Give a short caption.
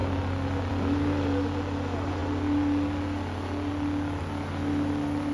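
Diesel pickup truck engine held at high revs under full load, dragging a weight-transfer sled in a truck pull.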